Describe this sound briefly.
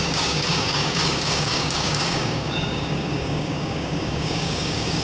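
A PUR honeycomb-door laminating line running.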